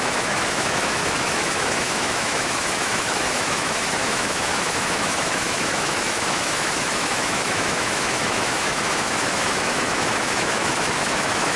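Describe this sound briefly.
Yanshui beehive fireworks, with massed bottle rockets and firecrackers going off together in a very loud, unbroken rattling crackle.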